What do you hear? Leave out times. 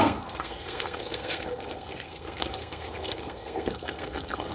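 A spatula stirring a pot of thick red chile sauce with chunks of beef.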